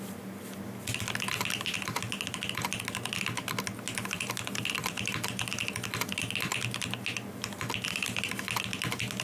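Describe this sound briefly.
Fast, continuous typing on a Typ65+ Prototype V2 custom mechanical keyboard: OP Black switches with MP68 springs on an FR4 plate, gasket and top mount, with GMK keycaps.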